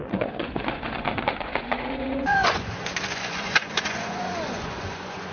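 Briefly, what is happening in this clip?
A skater and skateboard slam onto the concrete of a skatepark bowl.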